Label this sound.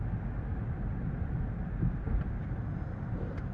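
car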